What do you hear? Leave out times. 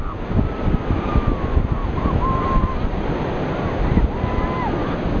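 Ocean surf and wind buffeting the microphone, a steady noisy wash.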